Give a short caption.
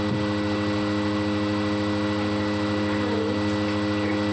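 A steady electrical hum made of several constant tones, unchanging throughout.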